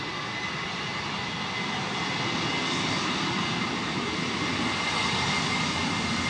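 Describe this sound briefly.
Jet engines of a Boeing 737 airliner at takeoff power during its takeoff roll.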